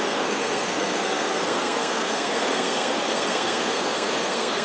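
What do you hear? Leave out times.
Steady rushing of a swollen river's fast, muddy current pouring between bridge piers.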